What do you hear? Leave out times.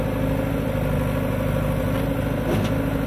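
Diesel engines of a JCB 3DX backhoe loader and a Mahindra 415 DI tractor running steadily at close range.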